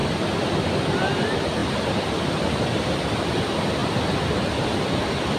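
Steady, even rushing noise filling a large indoor aquarium hall around a big open water tank, with a faint short rising chirp about half a second in.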